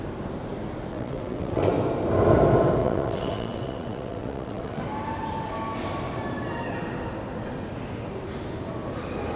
Poštovská, Brno-střed-Brno-město, Česko - Alfa Passage
Recorded on Zoom H4n + Rode NTG, 26.10.2015.